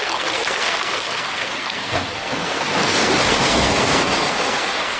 Lystis Beach, Viannos, Greece - Waves on pebbles on lystis
3 September, 10:34